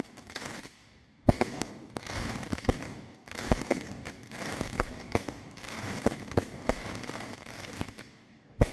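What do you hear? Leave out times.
Aerial fireworks going off.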